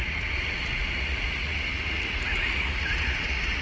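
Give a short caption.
Steady wind rumble and hiss on the microphone, with no distinct events.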